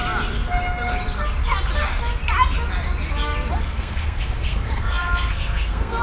Yangpu Park, Shanghai - Walking through the park
Walking through the park, A group of middle-aged man playing cards, People are walking, In practice the trumpet whole person, Binaural recording, Zoom H6+ Soundman OKM II
Yangpu, Shanghai, China, 26 November 2013